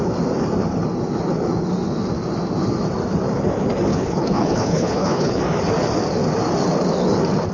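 Steady rumbling noise of a truck driving slowly on asphalt while towing a riding mower, with engine and tyre sound blended together, easing slightly near the end.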